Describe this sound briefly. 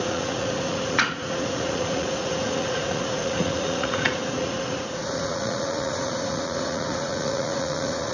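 A shop dust extractor runs steadily, hooked to a pocket-hole jig while holes are drilled, with a few clicks.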